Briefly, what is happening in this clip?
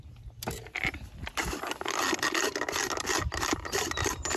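Hand-made coffee gear being handled.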